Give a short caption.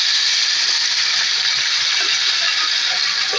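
Wet ground tomato, onion and green chilli paste sizzling loudly as it is poured into hot oil in a kadai. The hiss slowly fades.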